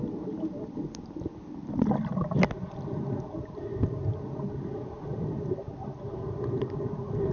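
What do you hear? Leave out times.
Underwater recording noise: a dull rumble of moving water against the camera, with a faint steady low hum and scattered knocks and thumps.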